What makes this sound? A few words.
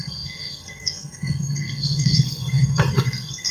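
cricket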